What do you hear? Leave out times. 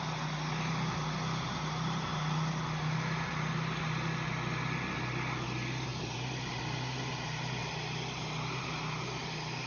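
Hand-held hair dryer running steadily close by, a constant motor hum under the rush of blown air.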